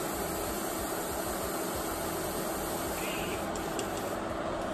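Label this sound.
airbrush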